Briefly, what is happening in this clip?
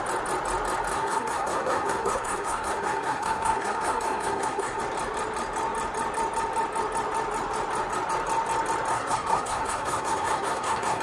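BHAMBAR 3-in-1 universal milling machine running steadily, its drive giving a steady whine over a fast, even mechanical pulsing.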